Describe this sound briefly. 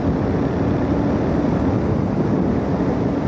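Royal Enfield Super Meteor 650's 648 cc parallel-twin engine running hard at highway speed, close to 110 km/h, under a thick, steady rush of wind and road noise.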